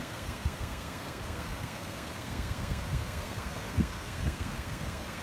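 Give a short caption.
Shallow river water rushing steadily over a concrete spillway.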